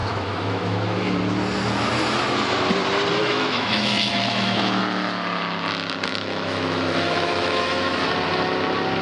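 Loud race car engines approaching and passing through a corner, led by a Chevrolet Corvette C6.R's 7.0-litre LS7.R V8 with another GT car close behind. The engine pitch falls and rises again several times as the cars brake and accelerate.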